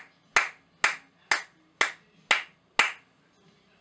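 One person clapping their hands slowly and evenly, about two claps a second, seven claps in all, stopping about three seconds in.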